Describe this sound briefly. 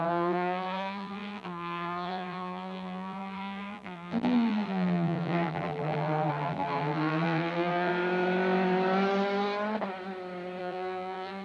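Small hatchback rally cars climbing a hill-climb course at full throttle, their engines rising steadily in pitch through each gear and dropping sharply at every upshift. The sound breaks off abruptly a few times as one pass gives way to another.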